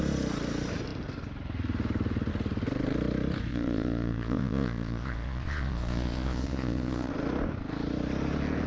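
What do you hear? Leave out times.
Motocross dirt bike engine heard from the rider's helmet camera, its pitch rising and falling as it accelerates and backs off along the track.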